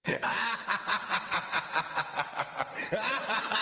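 Snickering laughter in quick short bursts, several a second, breaking in abruptly a quarter second in after total silence.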